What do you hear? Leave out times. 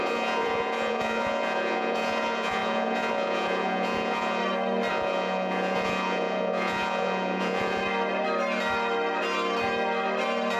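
Full peal of five swinging church bells ringing together, heard close up from inside the belfry, with their strokes overlapping steadily. Four are 1962 Friedrich Wilhelm Schilling bells tuned g', b', c'' and d''; the fifth is a 1772 Mathias Stapf bell on e-flat''.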